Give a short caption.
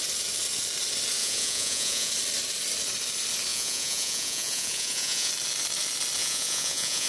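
MIG welding arc on a steel hydraulic cylinder barrel, run at 21 volts and 4.2 metres of wire a minute, giving a steady hissing crackle.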